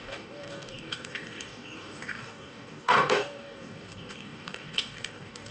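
An egg rapped once, sharply, on the rim of a stainless steel bowl about two and a half seconds in, the bowl ringing briefly after the knock. Small clicks and crackles of eggshell being broken open and pulled apart come before and after it.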